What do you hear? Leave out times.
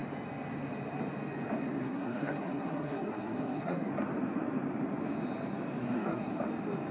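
Alstom Citadis low-floor electric tram running past at close range.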